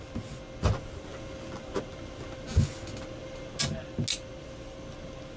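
A few sharp clicks and knocks of small objects being handled on a desk, the loudest two close together near the end, over a faint steady hum.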